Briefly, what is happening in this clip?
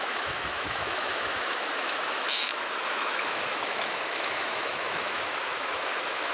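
Shallow mountain river running over rocks, a steady rushing flow.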